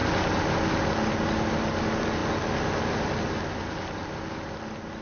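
Engines of heavy lifting machinery running steadily with a low hum. The sound fades out over the last couple of seconds.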